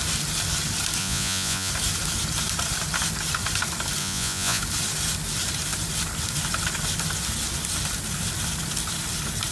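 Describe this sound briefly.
A fuming cryogenic bath in a glass dish hissing steadily.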